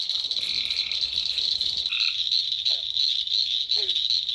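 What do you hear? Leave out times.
Night chorus of calling frogs.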